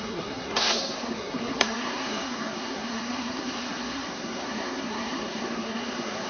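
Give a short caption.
TIG welding arc running steadily on steel plate during a fusion pass without filler rod, a steady hiss over the hum of the welding machine.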